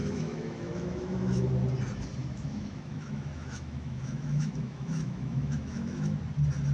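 Felt-tip marker pen with its tip slit into two parallel points, scratching across paper in a series of short strokes as letters are written.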